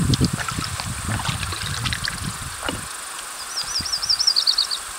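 Water sloshing and knocking against a canoe hull, irregular through the first three seconds, with scattered light ticks. About three and a half seconds in, a bird gives a short, high, wavering warble lasting about a second.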